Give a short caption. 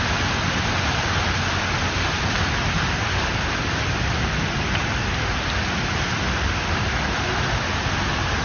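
Plaza water fountain splashing steadily: jets arcing back into the pool and water spilling over the basin's edge into the channel below.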